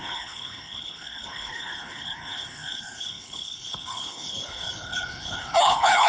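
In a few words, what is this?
rooster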